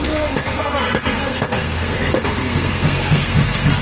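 Heavy meat cleaver chopping mutton shoulder on a wooden log chopping block: sharp knocks about every half second for the first two and a half seconds, then fainter ones. Voices chatter in the background.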